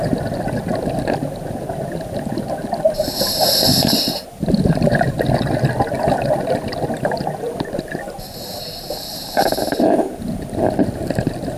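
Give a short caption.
Scuba diver breathing through a regulator underwater.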